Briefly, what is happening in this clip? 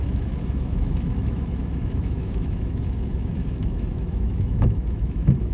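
Road noise inside a car's cabin while driving on a wet road.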